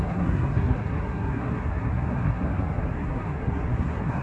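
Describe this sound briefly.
Steady road noise of a moving car: a low tyre and engine rumble with no breaks, heard from inside the vehicle.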